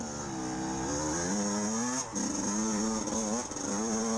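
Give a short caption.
Yamaha dirt bike engine under way, revving up and falling back over and over as the rider works the throttle and gears on a rough trail.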